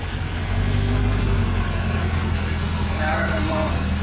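Lamborghini Urus twin-turbo V8 engine running at low speed as the SUV rolls up close, a steady low rumble that swells about a second in.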